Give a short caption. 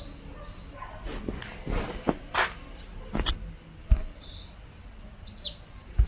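A small bird's short, high chirps, a few at a time, some sliding quickly downward, with faint background noise and scattered soft clicks and knocks.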